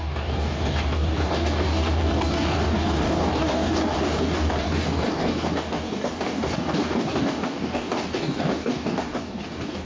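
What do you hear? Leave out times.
A locomotive-hauled passenger train passing close by.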